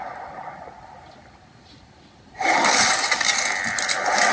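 Mixed soundtrack of several videos playing at once through computer speakers: it fades almost to silence, then cuts back in suddenly and loudly about two and a half seconds in.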